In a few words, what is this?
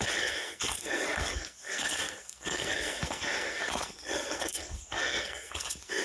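footsteps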